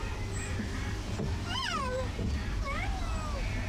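Two high animal calls about a second apart, each sliding down in pitch, over a low steady rumble.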